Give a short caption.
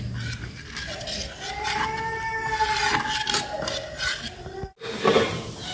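Steel ladle stirring in a steel bowl.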